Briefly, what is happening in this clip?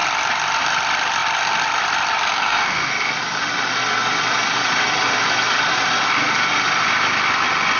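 Milling machine running.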